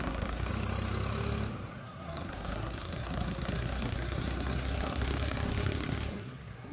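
An engine running steadily with a low hum, until the sound cuts off abruptly near the end.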